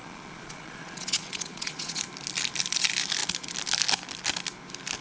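Silver foil wrapper of a 2012 Topps football card pack being torn open and crinkled by hand: a dense run of crackles starting about a second in and stopping just before the end.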